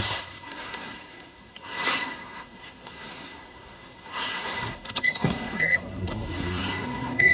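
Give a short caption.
Someone climbing into a Nissan Frontier pickup with a few knocks and rustles.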